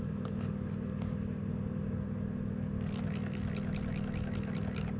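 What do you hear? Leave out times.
Prototype vibrating fishing lure in a bucket of water.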